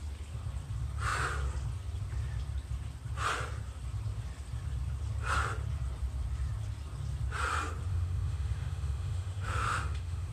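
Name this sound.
breathing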